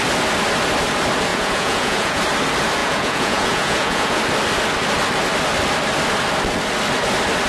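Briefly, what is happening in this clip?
Fireworks and firecrackers going off in a dense, continuous crackle.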